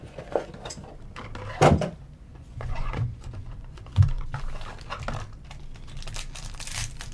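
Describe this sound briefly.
Foil wrapper of a trading card pack being torn open and crinkled by hand, in several crackling spells with sharp clicks and taps between them.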